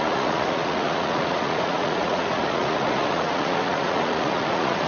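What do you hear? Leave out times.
Heavy rain pouring down steadily onto a sheet roof: a dense, even hiss.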